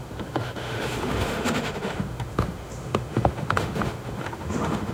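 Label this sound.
cardinal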